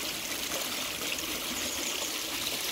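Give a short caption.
Shallow creek water flowing steadily over a rocky bed.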